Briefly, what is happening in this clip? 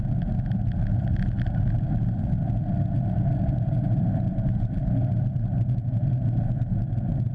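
Mountain bike rolling fast over a muddy, leaf-covered forest trail, picked up by a bike-mounted action camera.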